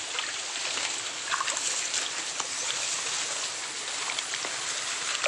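Shallow swamp water sloshing, with small scattered splashes, over a steady rush of running water.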